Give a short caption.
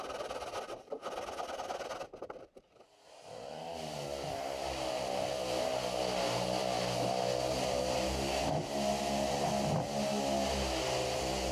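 Metabo random orbital sander on a boat's plywood gunwale.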